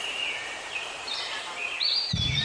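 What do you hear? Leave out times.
Birds chirping and twittering in many short, quick calls.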